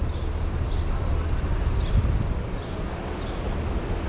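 Downtown street traffic noise: a steady low rumble of idling and passing cars.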